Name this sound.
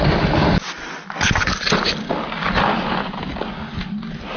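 footsteps on rock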